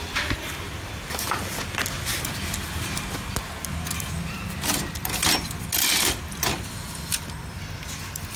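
Scattered light clicks and knocks of plastic and metal laser-printer parts being handled, with a louder scrape lasting about half a second around five and a half seconds in, over a low steady hum.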